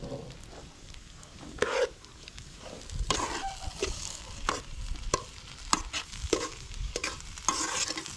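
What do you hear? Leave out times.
Metal ladle and slotted skimmer stirring and scraping in cooking pots, with frequent sharp clinks of metal on metal, and diced chicken frying in a wide metal pan.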